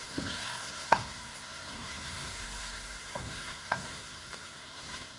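Chicken karahi sizzling in a metal karahi while a wooden spoon stirs it, the frying masala being mixed through. Scraping, with a few sharp knocks of the spoon against the pan, the loudest about half a second in.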